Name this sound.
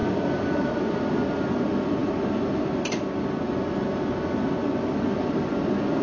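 inverter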